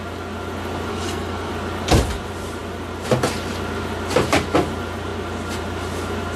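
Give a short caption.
Camper cabinet doors opening and banging shut, about ten sharp knocks and clunks spread out.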